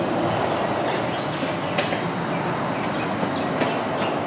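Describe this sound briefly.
Steady rumbling, rushing noise with a few light clicks.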